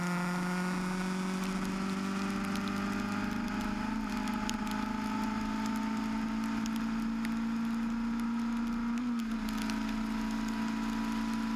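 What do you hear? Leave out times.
Onboard sound of a formula single-seater's engine under throttle in the wet, its pitch climbing slowly down a straight.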